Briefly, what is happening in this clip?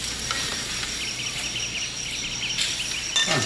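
Film-soundtrack room ambience: a steady hiss under rapid, repeated insect chirping.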